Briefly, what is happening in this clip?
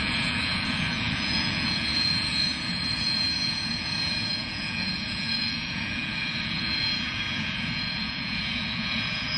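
Deutsche Reichsbahn V100 (class 112) diesel-hydraulic locomotives hauling a freight train past: a steady engine drone over the rumble of the wagons, fading slowly as the train moves away.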